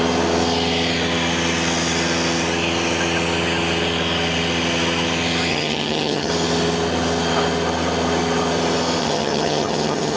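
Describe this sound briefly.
Cessna 172's piston engine and propeller droning steadily in flight, heard from inside the cabin, with a constant low hum under a hiss whose upper part slowly swells and fades.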